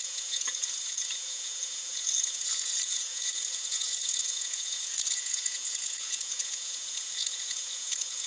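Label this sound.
parts handling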